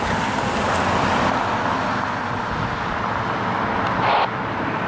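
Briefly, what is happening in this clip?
Fire engine's siren approaching.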